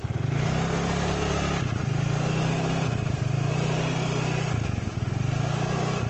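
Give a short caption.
Motorcycle engine running while being ridden.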